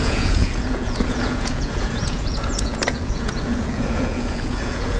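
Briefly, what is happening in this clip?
A mountain bike ridden along a dirt singletrack trail: tyres rolling over dirt and roots, with frequent knocks and rattles from the bike as it hits bumps.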